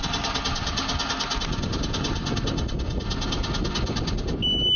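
A Sea Ray boat's inboard engine running with a steady, rapid rhythm. Near the end, a steady high-pitched buzzer starts sounding over it.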